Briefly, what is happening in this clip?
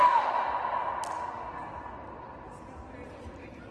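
Indoor futsal play echoing in a sports hall: a ball thudding on the court, players' footfalls and shouts.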